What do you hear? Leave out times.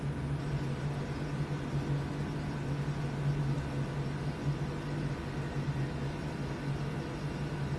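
Air conditioner running: a steady low hum with fainter even tones above it.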